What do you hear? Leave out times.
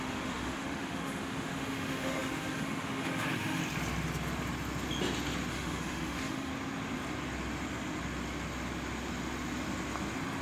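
Komatsu crawler excavator's diesel engine running steadily as it works, a constant low hum.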